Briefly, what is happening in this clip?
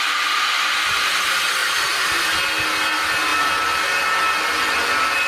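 Corded angle grinder with a thin cut-off wheel running.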